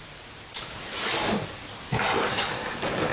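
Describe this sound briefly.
Cardboard box being opened by hand.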